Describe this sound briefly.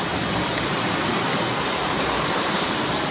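Steady city street background noise, a low even rumble of traffic with no clear engine or motor tone.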